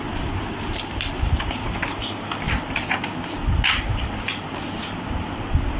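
Printed paper sheets rustling and crackling as they are handled and turned: a run of short crisp crackles over about four seconds, loudest about two-thirds of the way through.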